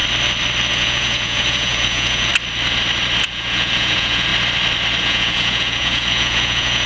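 Steady rushing hiss of a fire hose stream and steam on a burning truck, over the constant low drone of an engine running, the fire engine's pump supplying the line. Two sharp clicks about two and a half and three and a half seconds in.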